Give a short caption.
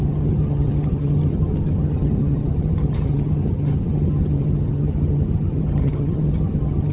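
Airbus A320's jet engines at takeoff power, heard inside the cabin, with a steady low rumble from the wheels rolling on the runway.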